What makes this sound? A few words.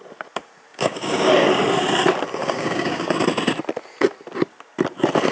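rustling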